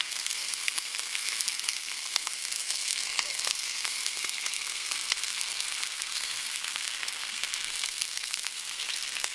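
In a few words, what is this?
frying steak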